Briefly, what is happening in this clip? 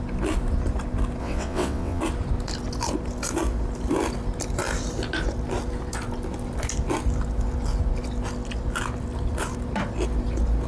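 Close-up eating sounds of boiled field snails and spicy long bean salad eaten by hand: chewing and crunching, with many sharp clicks throughout.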